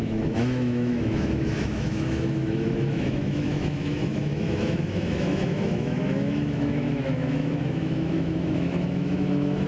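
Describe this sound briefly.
Race car's engine heard from inside its stripped-out cabin, revving up and down over and over as the throttle is opened and lifted around the track.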